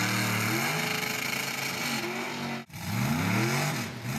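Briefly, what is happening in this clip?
Lifted mud-bog truck's engine revving hard in repeated bursts, its pitch climbing and dropping with each stab of the throttle.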